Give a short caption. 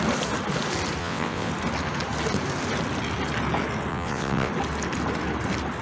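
Steady hiss and patter of a thin water stream from a toy fire truck's hose splashing onto a burnt cardboard house.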